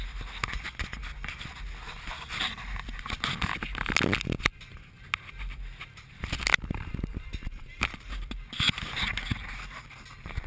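Holden VY SS wagon's 5.7-litre V8 running with a steady low drone while driving, under irregular rustling and scraping noise close to the microphone and a few sharp clicks.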